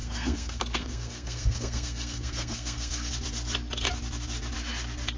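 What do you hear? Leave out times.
Paint roller with a 3/8-inch nap rolling paint slowly back and forth over a freshly mudded drywall ceiling. It makes a steady rubbing sound full of fine ticks.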